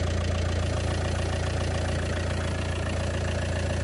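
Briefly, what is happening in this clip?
VW Passat 2.0 TDI Pumpe-Düse (BHW) four-cylinder diesel idling steadily, without the 'shaka shaka' rattle it made before the oil pump conversion.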